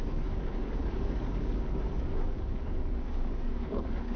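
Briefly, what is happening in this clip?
Suzuki Every Wagon kei van driving in heavy rain: a steady low rumble of road and engine noise with an even hiss of rain over it.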